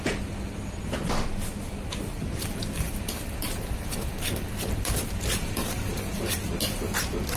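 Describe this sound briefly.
Metal potato masher knocking and scraping against a black non-stick pot while milk is mashed into potatoes: irregular sharp clicks and knocks.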